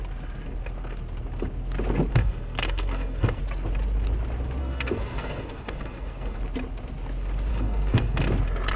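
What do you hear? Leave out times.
Mercedes car engine running at low revs as the car crawls slowly over a rutted, muddy forest track, heard from inside the cabin, with frequent sharp knocks and rattles from the body and suspension hitting bumps and ruts.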